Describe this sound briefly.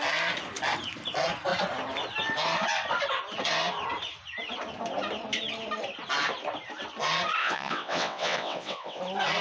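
A mixed flock of chickens and ducks clucking and calling as they crowd round a feed bowl, with many quick pecking and dabbling noises.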